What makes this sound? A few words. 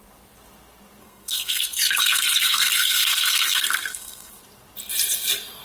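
pouring liquid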